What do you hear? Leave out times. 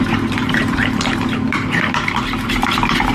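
A spoon stirring a thick crème fraîche and mustard mixture in a bowl.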